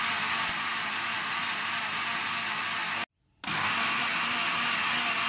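Electric blender running steadily at speed, whirring a liquid mix of lemon juice, mint leaves and water. The sound breaks off abruptly for a moment about three and a half seconds in, then the blender is running again.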